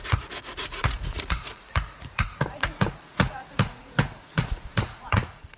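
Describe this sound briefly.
A hand tool chopping repeatedly into wood and earth.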